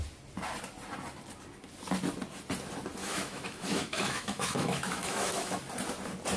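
Hands handling a cardboard box, rubbing, sliding and tapping the lid and flaps of the inner packaging. A run of scrapes and light knocks, busier from about two seconds in.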